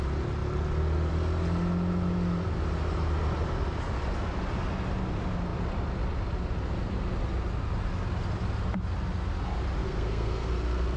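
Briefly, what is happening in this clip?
Yamaha Aerox scooter's single-cylinder engine running under way, its steady hum shifting in pitch several times as the scooter speeds up and slows, with road and traffic noise around it.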